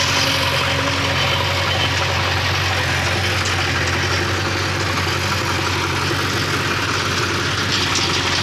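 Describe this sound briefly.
Diesel engines of a JCB 3DX backhoe loader and a John Deere 5050D tractor running steadily at low speed.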